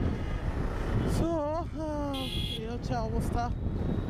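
Steady wind and road rush from a Suzuki Gixxer SF motorcycle riding through city traffic, with the engine note under it. A brief high-pitched sound cuts in for about half a second a little past the middle.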